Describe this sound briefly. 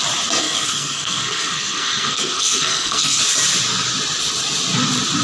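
Goat brains simmering and sizzling steadily in masala gravy in a stainless steel pan, while a perforated metal skimmer scrapes and clinks against the pan as they are turned over.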